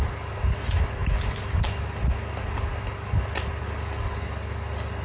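Small handling noises of fingers working with phone repair parts and a plastic protective film: about seven short clicks and soft taps in the first three and a half seconds, then only faint handling.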